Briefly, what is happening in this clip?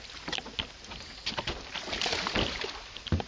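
Scattered clicks and knocks from a spinning rod and reel and from the boat while a hooked bass is being reeled in.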